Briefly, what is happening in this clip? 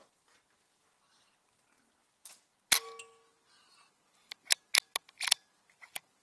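A single sharp gunshot from a scoped rat-hunting rifle.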